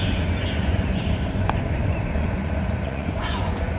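A single light click of a putter striking a golf ball, about one and a half seconds in, over steady outdoor ambience with a low rumble and faint bird chirps.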